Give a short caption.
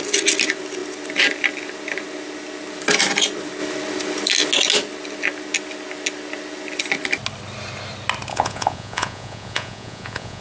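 Light clicks and taps of wooden ice-cream sticks and a plastic straw being handled and set on a table.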